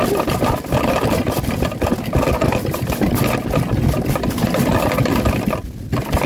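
Fabric-sided pull wagon rolling along, heard from inside the wagon bed: its wheels and frame rumble and rattle with irregular knocks as it jolts over the ground. The rattle drops out briefly about six seconds in.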